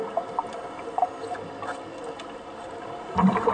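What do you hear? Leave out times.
Scuba divers breathing on regulators underwater.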